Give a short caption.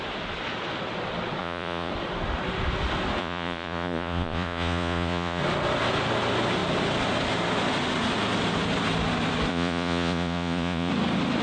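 A Finnmaster 7050 motorboat with a Volvo Penta D3 diesel runs at speed across the water, wind buffeting the microphone.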